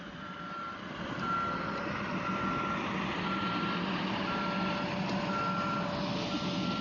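Vehicle's reversing alarm beeping, a single tone about once a second, over a steady outdoor background.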